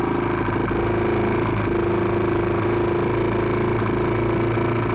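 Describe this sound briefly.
Motorcycle engine idling steadily.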